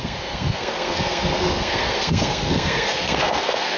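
Wind buffeting the microphone outdoors, an uneven low rumbling hiss, with a few soft thumps.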